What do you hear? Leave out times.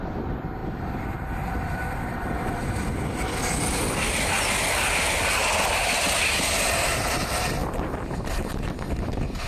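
A train passes on the main line.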